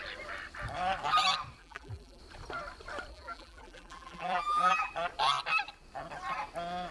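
Domestic geese honking on a pond: several separate calls, the loudest about half a second in and again around four and a half to five and a half seconds in.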